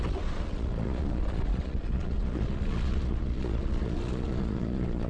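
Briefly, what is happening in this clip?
Small boat's outboard motor running steadily under heavy wind rumble on the microphone.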